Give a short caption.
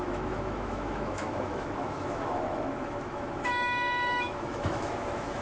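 City bus running, heard from inside the cabin as it moves off slowly: steady engine and road noise.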